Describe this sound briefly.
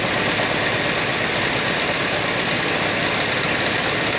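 DEBEM Boxer IB-7 air-operated double-diaphragm pump running steadily.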